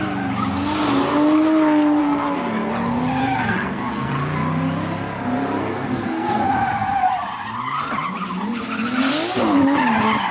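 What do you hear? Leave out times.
Cars drifting in donuts: engines revving up and down over and over as the throttle is worked, over the steady squeal and hiss of rear tires spinning against the pavement.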